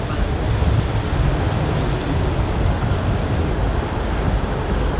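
Quadruple Mercury 350 outboard motors on a center-console boat running at low speed as it passes, a steady low rumble mixed with the wash of water at the stern and wind on the microphone.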